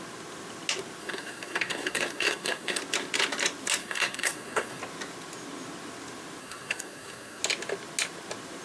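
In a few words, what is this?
screwdriver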